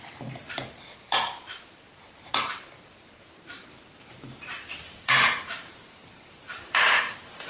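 Temperature control knob of a RODA electric water heater being turned, giving sharp clicks: four clear ones, the last two loudest, with fainter ticks between.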